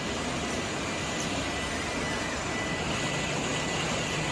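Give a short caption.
Steady machine noise from the packaging end of a beer canning line.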